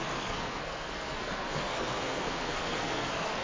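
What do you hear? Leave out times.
Ocean waves washing onto a shore.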